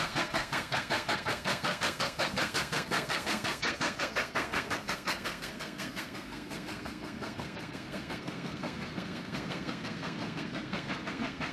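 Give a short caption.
NSW steam locomotive 3801 passing under steam, its exhaust beating fast and evenly with steam hiss.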